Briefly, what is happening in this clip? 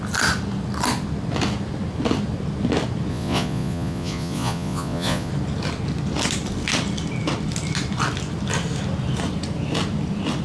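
Close-miked biting and chewing of crunchy raw vegetables: a carrot stick and crisp lettuce.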